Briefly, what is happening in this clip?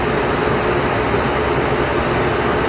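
Steady background hiss, even and unbroken, with no distinct knocks or voices.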